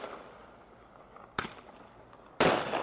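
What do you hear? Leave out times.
Blaze of Glory 73-shot consumer fireworks cake firing shot after shot.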